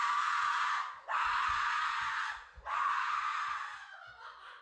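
A person screaming: three long, harsh screams with short breaks between them, the last one trailing away.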